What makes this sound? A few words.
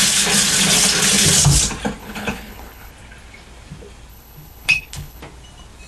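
faucet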